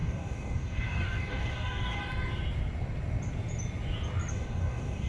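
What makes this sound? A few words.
traffic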